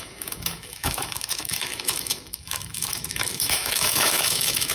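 Clear plastic shrink wrap crinkling and tearing in irregular crackles as it is peeled off a Blu-ray case by hand.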